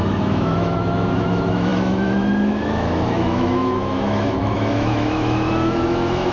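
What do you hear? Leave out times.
Pro stock race car's V8 engine heard from inside the cockpit at racing speed, its pitch rising and falling again and again as the driver accelerates down the straights and lifts off into the turns.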